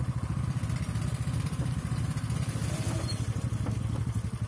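Small petrol engine of a motorized wheelbarrow running steadily under load, with a fast even firing rhythm.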